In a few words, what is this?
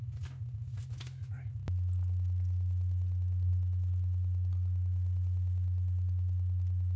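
hum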